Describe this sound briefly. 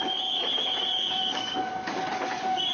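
Passenger train coaches rolling through a level crossing, wheels clattering over the rail joints.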